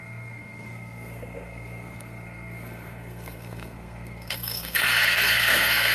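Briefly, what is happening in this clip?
Electric 64 mm flat-burr coffee grinder fitted with high-uniformity (HU) burrs grinding a dose of espresso beans.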